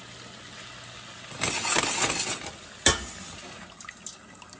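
Heavy cream being poured from a measuring cup into a saucepan of hot reduced wine: a loud stretch of pouring and splashing liquid about one and a half seconds in, followed by a single sharp knock, then quieter sounds from the pan.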